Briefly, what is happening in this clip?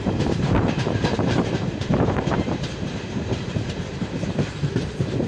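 Passenger train running at speed, heard from an open coach doorway: a steady loud rumble of wheels on rail with clusters of rapid clickety-clack as the wheels pass over the track.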